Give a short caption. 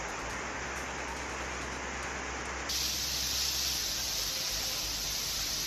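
Floodwater rushing through a street as a steady, loud rush of noise over a low rumble.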